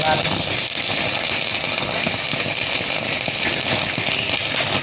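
Electric welding arc from a stick electrode crackling and sizzling with irregular sharp pops as it burns through steel rebar to cut it.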